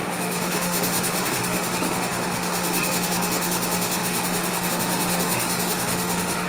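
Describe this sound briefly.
Charcoal pencil scratching across drawing paper in quick, repeated shading strokes, with a couple of short pauses, over a steady low hum.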